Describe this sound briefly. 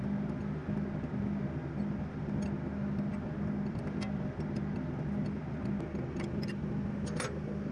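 Steady drone of a running engine.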